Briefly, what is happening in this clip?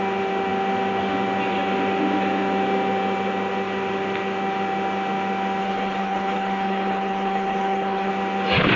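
Steady electrical hum with a few metal knocks as the compressed-air wax cannon is worked at its breech.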